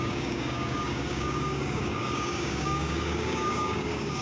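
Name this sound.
reversing alarm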